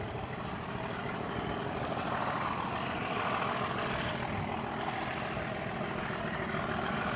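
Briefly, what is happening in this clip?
English Electric Class 37 diesel locomotive pulling a rake of coaches away under power. Its V12 engine works hard, with a high whistle that climbs slowly in pitch as it gets going.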